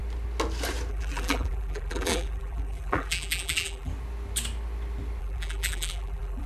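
Keystrokes on a computer keyboard, typed in short irregular runs, with one sharper, louder click about two and a half seconds in, over a low steady hum.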